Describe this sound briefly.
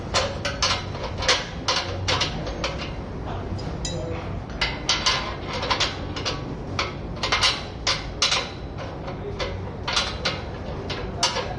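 Steel ring spanner clinking against the bolts and steel tube frame of a mini crane stand as its bolts are tightened: irregular sharp metal clicks and clinks throughout, over a steady low background rumble.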